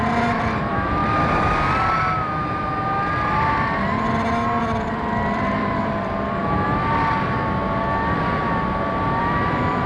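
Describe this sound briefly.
RC plane's motor and propeller whining as heard from the onboard camera, the pitch shifting up and down with throttle and airspeed, over steady wind rush across the airframe.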